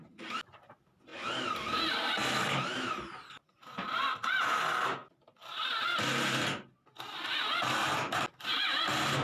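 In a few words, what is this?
electric drill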